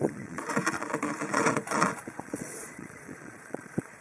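Bearded dragon biting and tugging at salad leaves: a sharp click, then about a second and a half of crackling and rustling leaves, then a few faint clicks.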